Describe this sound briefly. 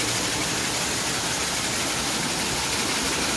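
Dornier rapier weaving loom with a Stäubli dobby running at speed: a loud, steady, dense mechanical clatter with a low hum beneath it.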